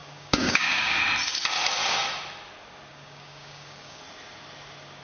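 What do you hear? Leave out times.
Rolling Thunder grip handle with its loaded plates dropped back onto a stack of weight plates.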